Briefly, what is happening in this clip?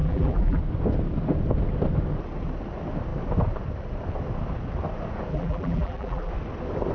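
Wind rumbling on the microphone of a camera mounted on an off-road vehicle driving a gravel dirt trail, over engine and tyre noise.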